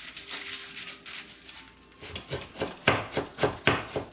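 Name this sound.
knife chopping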